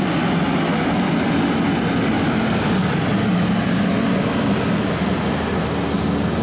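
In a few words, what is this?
fire engine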